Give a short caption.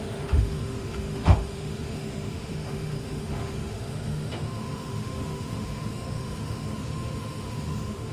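Upright vacuum cleaner running with a steady whine and occasional knocks.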